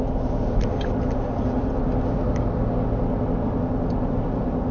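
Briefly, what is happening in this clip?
Car interior at highway speed: steady road and engine noise with a low hum that steps up in pitch a few times.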